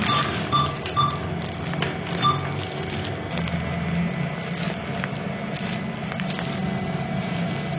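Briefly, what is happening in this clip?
ATM button beeps as keys are pressed.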